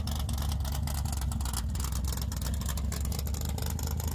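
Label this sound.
car engine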